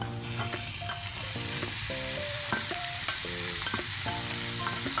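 Boiled clam meat tipped into a hot pan of fried masala, sizzling as it lands; the sizzle swells about half a second in. A spoon clicks and scrapes against the steel bowl and pan as the clams are pushed out.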